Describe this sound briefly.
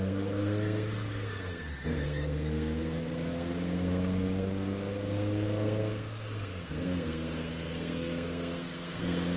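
Mitsubishi Eclipse GST's turbocharged 4G63 four-cylinder engine running on a chassis dyno.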